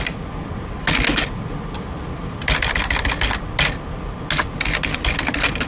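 Computer keyboard typing in uneven bursts of keystrokes with short pauses between, including a fast run of keys near the middle.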